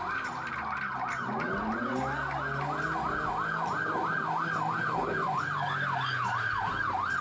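Police patrol car siren wailing in fast, even up-and-down sweeps, about three a second, with a low vehicle hum beneath it.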